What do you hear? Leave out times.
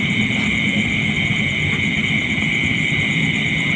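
Steady chorus of crickets and other night insects: a constant high-pitched trill, with a finer pulsing trill higher still, over a low background rumble.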